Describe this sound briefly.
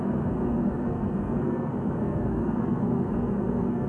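Steady road and engine noise of a car driving at cruising speed, heard from inside the cabin, with a few faint scattered ticks.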